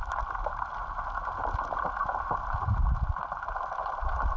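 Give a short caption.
Underwater ambience recorded through a camera housing.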